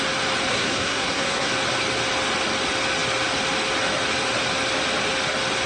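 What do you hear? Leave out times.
Old desktop PC running: a steady whir of its fans and drives with a constant faint hum.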